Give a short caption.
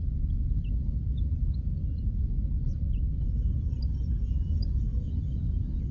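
Steady low rumble of wind on the microphone, with faint short high chirps now and then.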